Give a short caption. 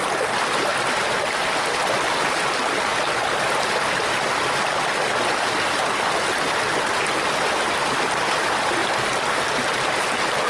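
Steady, even rush of fast-flowing creek water.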